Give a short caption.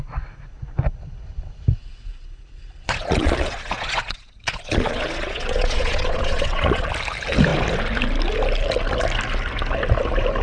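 Water splashing and sloshing hard alongside a sportfishing boat, with a hooked blue marlin on the leader.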